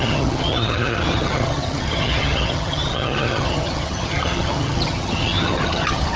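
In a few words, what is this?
turkey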